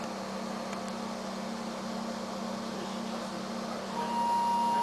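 Steady electrical hum inside a standing EN57 electric multiple unit, with an even background rush. About four seconds in, a steady high tone starts and the sound gets louder.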